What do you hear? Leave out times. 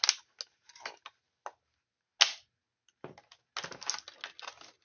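Clear plastic doll packaging crinkling and crackling as hands pull accessories out of it, in bursts with short quiet gaps.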